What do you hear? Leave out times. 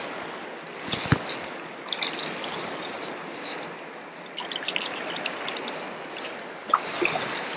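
Shallow stream water running over stones.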